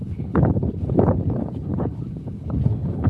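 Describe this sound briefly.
Strong wind buffeting the microphone: a loud, gusting low rumble that swells and dips unevenly, with short thumps as gusts hit.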